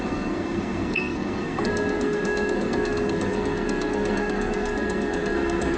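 A short high keypad beep from a Sensa Core ST-200 Plus electrolyte analyzer about a second in. Shortly after, the analyzer's internal motor starts up with a steady whine and rapid ticking as it begins its daily cleaner routine.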